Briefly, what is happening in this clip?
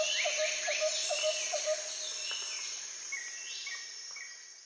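Birds calling over a steady high insect drone.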